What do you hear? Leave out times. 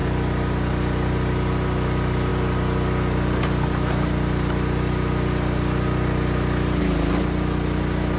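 Wolfe Ridge 28-ton high-output log splitter's engine running steadily.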